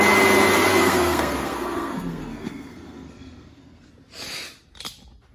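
Sanitaire commercial upright vacuum running, then switched off about half a second in, its motor winding down with a falling whine over the next few seconds. Two brief soft noises near the end.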